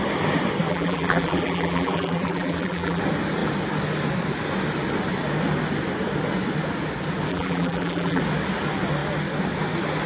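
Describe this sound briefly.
Water rushing and churning steadily as it pours through the sluices of a canal lock gate into the chamber, filling the lock.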